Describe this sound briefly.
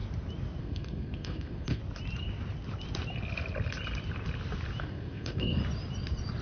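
Spring peepers calling.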